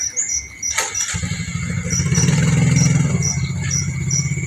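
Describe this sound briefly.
Shoreline evening chorus.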